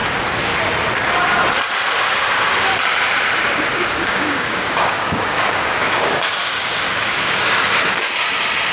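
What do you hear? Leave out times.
Ice hockey play on an indoor rink: skates scraping the ice and sticks and puck clacking a few times, under shouting from players and spectators.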